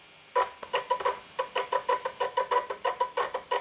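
The small electric motor of a DIY linear drive, pulsed by an Arduino to turn the threaded rod in single sensor-disc steps: a faint run of short buzzing ticks, about six a second, beginning about half a second in.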